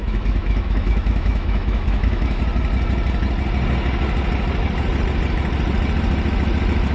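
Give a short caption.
Argo 6x6 amphibious ATV's engine running as it drives, with a dense low throb.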